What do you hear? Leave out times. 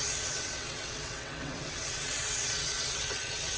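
Andis AGC two-speed pet clipper with a clipper-vacuum attachment running steadily as it shaves a Persian cat's long coat. A steady motor whine, with louder hissing stretches a few times as the blade and suction pass through the fur.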